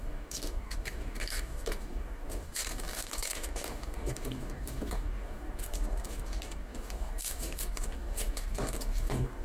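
Crinkly foil blind bag being torn open and handled: irregular crackling and rustling of the wrapper, busiest about a third of the way in and again in the last third.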